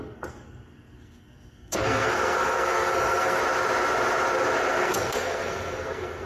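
EMCO Maier Maximat V13 lathe with its 3 hp motor: a couple of light clicks from the controls, then the spindle and geared headstock start with a sudden clunk about one and a half seconds in and run with a steady gear whir. After two sharp clicks near the end of the run, the spindle winds down gradually as it coasts to a stop.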